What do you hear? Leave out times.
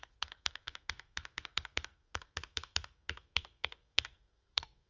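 ARDOR GAMING Katana mechanical keyboard with Gateron Mint switches being typed on.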